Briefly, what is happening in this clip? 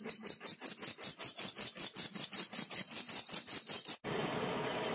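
Lathe turning a large hydraulic cylinder piston, the cutting tool working the spinning metal.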